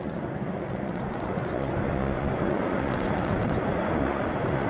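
Airbus A380-861's four Engine Alliance GP7200 turbofans running at taxi power as the jet rolls toward the listener: a steady rushing jet noise that grows louder throughout, with a faint high whine on top.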